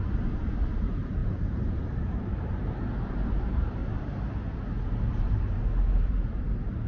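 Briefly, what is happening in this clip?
Road traffic: cars driving past on the roadway beside the footway, a steady low rumble of engines and tyres that swells a few times as vehicles go by.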